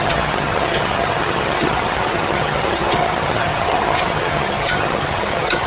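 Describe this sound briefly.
Tobacco pipe being lit and puffed.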